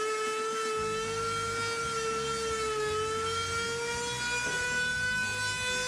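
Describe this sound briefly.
Router spindle running loud at a high, steady whine as it engraves a symbol into a wooden dummy trunk.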